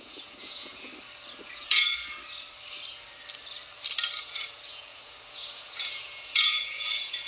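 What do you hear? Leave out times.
Steel pitching horseshoes clanking against a metal stake and against each other.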